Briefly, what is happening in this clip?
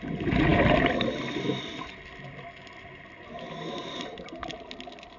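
Underwater sound heard through a camera housing: water rushing and gurgling in several irregular swells, with quieter stretches between.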